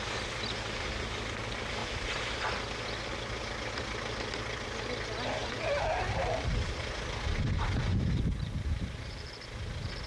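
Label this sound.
vehicle engine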